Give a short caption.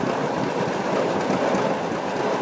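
Vintage farm tractors running as they drive along a road, heard as a steady, rough rumble with no distinct engine beat.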